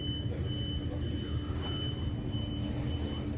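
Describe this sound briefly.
Steady low rumble of street traffic.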